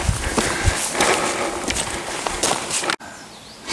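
Footsteps on a loose, stony hiking path: a run of uneven steps on gravel and rock that stops abruptly about three seconds in.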